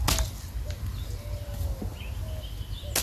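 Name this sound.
knock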